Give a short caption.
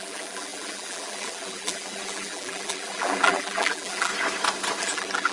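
Running noise of a JR West 283 series electric limited express train heard from the cab, sped up fivefold. A steady hum sits under a dense, fast clatter of clicks from the wheels on the track.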